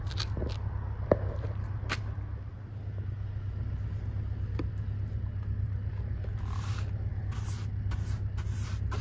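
Paintbrush strokes swishing clear sealer onto bare cedar boards, a run of short repeated brushing sounds starting about six seconds in, over a steady low rumble.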